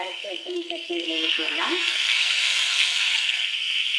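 Curry leaves and mustard seeds sizzling in hot oil in a pan. About halfway through, the sizzle grows louder and fuller as the ground onion chutney paste is poured into the oil. A brief voice is heard in the first half.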